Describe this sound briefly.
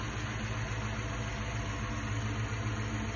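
1967 Dodge Dart's stroker V8 idling steadily, warmed up, with a deep, even exhaust note.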